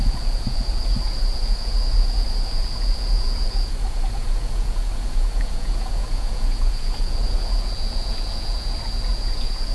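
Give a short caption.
An insect trilling on one steady, high pitch.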